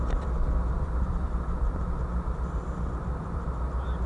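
Steady low machinery hum aboard a ship, with one faint click shortly after the start.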